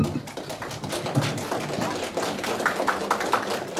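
Audience applauding, many people clapping by hand.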